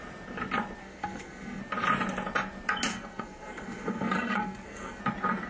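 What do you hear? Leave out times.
Pliers tightening the nut on a toilet fill valve's (ballcock's) threaded shank under the tank: irregular bunches of clicks, creaks and scraping as the jaws grip and turn the nut.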